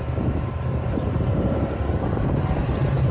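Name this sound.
SUV engine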